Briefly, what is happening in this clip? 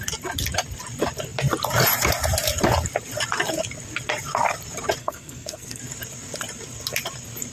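A spoon stirring spaghetti in liquid in a pot.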